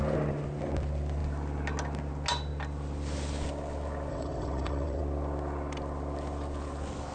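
Ratchet and socket tightening a gear-case fill plug: one sharp click about two and a half seconds in and a few faint ticks, over a steady low hum.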